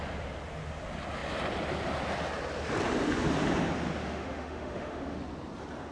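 Small waves breaking and washing up a sandy beach, the surf rising and falling in surges, loudest about three and a half seconds in. Wind rumbles on the microphone underneath.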